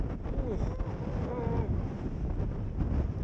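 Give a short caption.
Strong wind buffeting the camera microphone on an open chairlift in a snowstorm, a steady heavy rumble.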